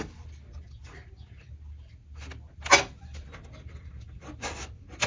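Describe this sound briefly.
Scattered light clicks and rustles of parts and tools being handled.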